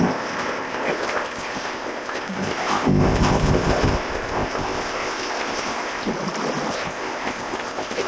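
River water rushing over a shallow riffle around a kayak's hull, as a steady wash of noise. About three seconds in it gets louder, with a low rumble.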